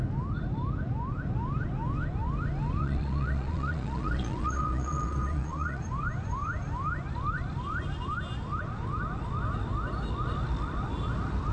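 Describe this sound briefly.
Siren yelping.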